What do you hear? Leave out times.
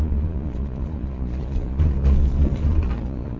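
Car interior road noise and engine rumble while driving, heard from inside the cabin.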